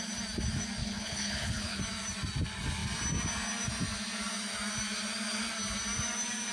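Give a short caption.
Electric motors and propellers of a TBS Discovery FPV quadcopter whining, growing louder as it comes closer and shifting in pitch with the throttle.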